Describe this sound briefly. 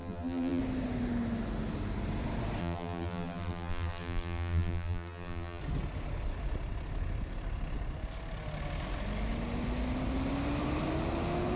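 Heavy diesel trucks passing in city traffic, with a steady low engine and road rumble.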